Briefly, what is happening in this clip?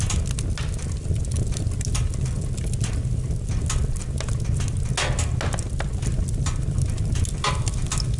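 Wood fire crackling: burning logs give off irregular sharp pops and snaps over a steady low rumble.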